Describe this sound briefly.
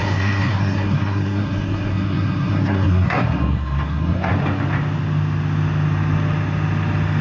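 Case CX210 excavator's diesel engine running steadily while the long-reach boom and bucket are worked. A few sharp knocks come from the moving arm and bucket.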